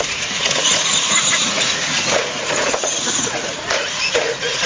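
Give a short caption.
Two radio-controlled monster trucks racing on dirt, their electric motors and gearboxes whining high and tires churning the dirt.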